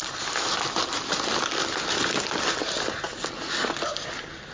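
Rustling and crinkling as the pages of a handmade fabric book are handled and turned, with many small sharp crackles. It dies down near the end.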